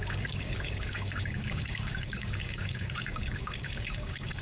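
Water trickling and dripping over the rocks of a shallow ditch: a steady run of small drips, with one louder drip near the end.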